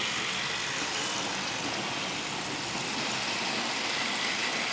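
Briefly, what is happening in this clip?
Battery-powered toy train's small motor whirring as it runs around a plastic track, its wheels rattling on the rails.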